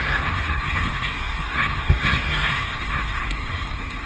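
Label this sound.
wind noise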